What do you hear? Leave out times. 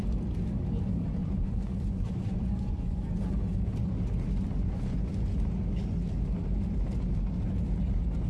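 Steady, loud low rumble in the cabin of an Airbus A320 rolling along the runway after touchdown, with a few faint clicks.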